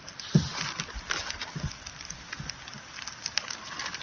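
Floured cod pieces sizzling faintly in melted butter in a frying pan, with a steady light hiss and scattered small crackles and pops.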